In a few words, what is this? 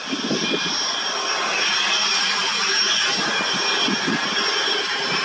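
jet engine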